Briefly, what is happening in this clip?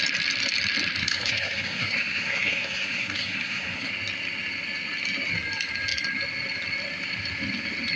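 Electric food chopper: a few clicks and knocks as its lid is fitted.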